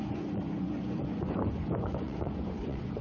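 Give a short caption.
Coaching launch's motor running steadily, with wind on the microphone.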